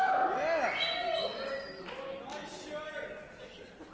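A person's voice making a run of quick rising-and-falling whoops, loudest in the first second, then trailing off into a few fainter held vocal tones.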